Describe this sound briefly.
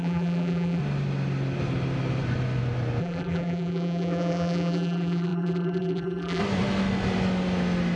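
Sport motorcycle engine running under way on a ride, its pitch rising and falling with the throttle, over a steady rush of wind and road noise.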